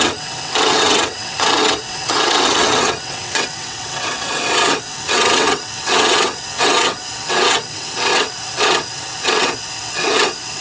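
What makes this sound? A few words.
wood lathe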